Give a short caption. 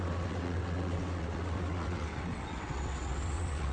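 Shantui SD22 crawler bulldozer's diesel engine running under load as it pushes dirt with its blade: a steady low drone, with a high whine that drops in pitch several times and climbs back.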